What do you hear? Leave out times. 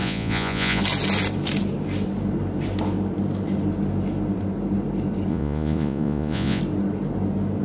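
Baking parchment crinkling, with small snaps and clicks as pieces of chocolate are broken off and pressed onto balls of cookie dough on a lined tray, over a steady low hum.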